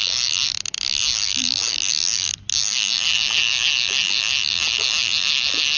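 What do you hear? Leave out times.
Fly reel's click-and-pawl ratchet buzzing steadily as line is cranked in fast onto the spool.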